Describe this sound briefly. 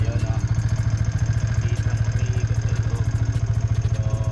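Yamaha Sniper 150's single-cylinder four-stroke engine running.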